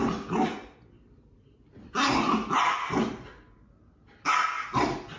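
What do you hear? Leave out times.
Small dog barking and growling in repeated bouts of quick barks, its head down in the gap between a sofa cushion and the armrest.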